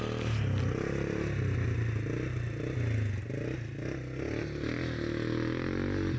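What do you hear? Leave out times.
Polaris Scrambler 500 quad's single-cylinder four-stroke engine revving up and down as it is ridden off-road.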